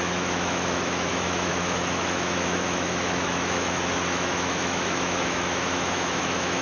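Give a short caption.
Steady rush of wind over a camera mounted outside under the wing of a Cessna 205 in flight at about 100 mph, with the aircraft's piston engine and propeller droning as an even, unchanging hum beneath it.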